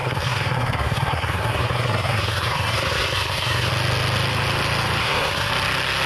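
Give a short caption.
Vehicle engine running with a steady low hum under road and wind noise while driving.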